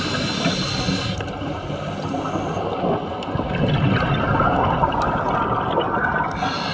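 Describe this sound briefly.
Scuba diver breathing through a regulator underwater.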